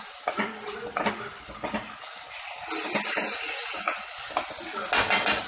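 A spoon stirring onions cooking down for tfaya in a stainless steel pot: light scraping and small knocks, a soft sizzle in the middle, then a quick run of sharp clinks of the spoon against the pot about five seconds in.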